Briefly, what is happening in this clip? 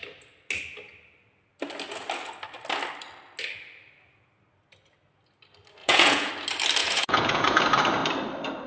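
Small coloured balls rolling and clattering down wooden marble-run tracks, a rapid ticking as they run over the wooden slats and curves. It comes in a string of short runs with quiet gaps between.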